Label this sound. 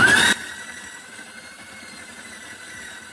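coffee grinder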